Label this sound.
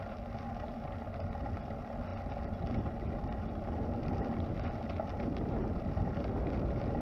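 wind noise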